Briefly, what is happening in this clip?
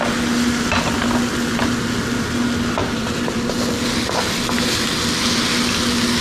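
Kung pao chicken sizzling in a wok while a spatula scrapes and taps against the pan, over a steady low hum.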